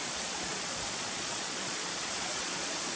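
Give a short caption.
A waterfall pouring down a mossy rock face and splashing onto rocky ledges: a steady, hissing rush of falling water.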